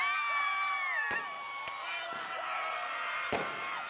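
A group of young men cheering and shouting together in celebration, long held whoops overlapping, with a few sharp cracks in between.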